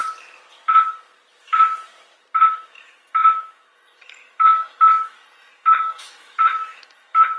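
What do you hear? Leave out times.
Operating-room patient monitor sounding its pulse tone.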